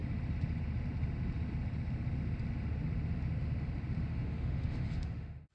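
Steady low rumble of a 1987 truck's engine and tyres on the road, heard from inside the cab while driving, cutting off suddenly near the end.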